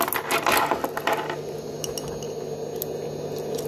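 Metal link watch band and its fold-over clasp clicking and clinking as fingers handle them: a quick run of small clicks in the first second and a half, then a few more near the end.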